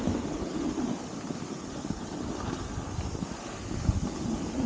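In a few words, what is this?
wind noise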